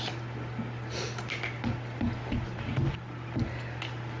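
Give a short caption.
An iPad Pro's cardboard box being handled.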